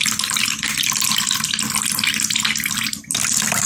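Liquid trickling in a thin stream into a plastic bowl as wet pulp is squeezed by hand through a small strainer, getting louder near the end.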